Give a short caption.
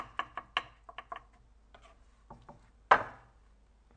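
Chef's knife chopping soft baked eggplant on a wooden cutting board.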